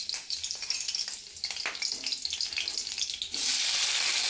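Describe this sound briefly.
Oil in a kadhai crackling lightly around two green chillies.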